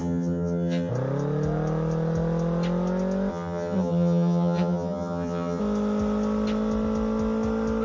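Suzuki Hayabusa's inline-four engine with an aftermarket titanium exhaust revving up and held at high, steady revs while the rear tyre spins in a burnout. A brief rising-then-falling tone comes near the end.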